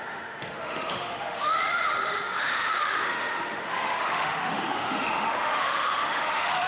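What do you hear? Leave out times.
Basketball game sounds in a large gym: a ball bouncing on the hardwood court and the thuds of play, mixed with players and spectators calling out and talking throughout.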